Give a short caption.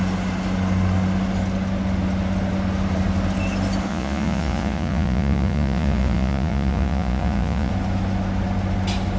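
Heavy diesel engine of earthmoving machinery running steadily, a deep continuous drone.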